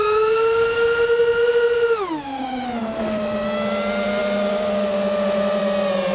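Racing quadcopter's four DYS 2205 brushless motors spinning 5-inch three-blade props: a loud whine starts suddenly as the quad punches up off the ground and holds high for about two seconds. It then drops in pitch to a steady lower whine as the throttle eases into forward flight.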